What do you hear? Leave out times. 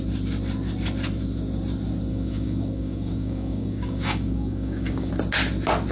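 Spice shaker containers being handled over a bowl of flour.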